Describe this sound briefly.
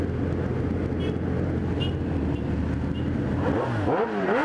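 Many motorcycle engines running in a slow-moving pack.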